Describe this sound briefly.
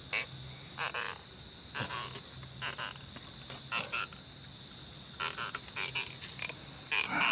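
Frogs calling in short, repeated croaks over a steady, high-pitched drone of insects.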